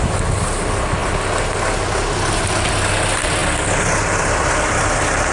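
Deutz-Fahr farm tractor's diesel engine running steadily with a low hum, with a single sharp click about three and a half seconds in.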